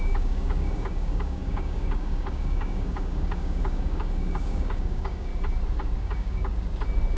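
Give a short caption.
Mercedes-Benz Actros truck's diesel engine running at low speed, heard from inside the cab.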